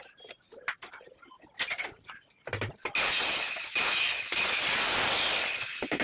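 A handheld power drill boring into the plywood door frame. It starts about three seconds in with two short bursts, then runs steadily until shortly before the end. A few light clicks and knocks of handling come before and after it.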